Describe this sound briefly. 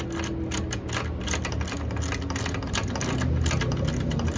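Socket ratchet clicking in quick runs while a bolt is tightened on a motorcycle's rectifier mount, over a low steady hum.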